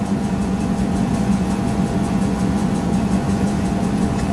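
Steady machine hum with a constant low tone and a fainter higher tone over an even background noise.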